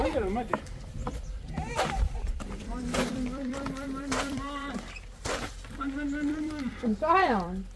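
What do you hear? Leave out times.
People's voices talking and calling out, some sounds drawn out on a held pitch, with scattered sharp knocks.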